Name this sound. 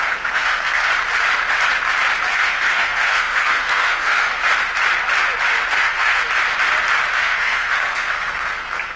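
crowd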